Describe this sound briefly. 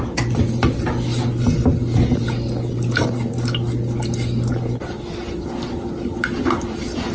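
Silicone spatula stirring a sauce thickened with cornstarch slurry in a metal saucepan: soft wet squelching and small scrapes and clicks.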